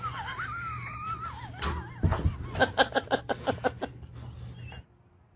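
A thin, wavering high-pitched whine for about two seconds, then a person laughing in quick rhythmic pulses; it stops suddenly about five seconds in.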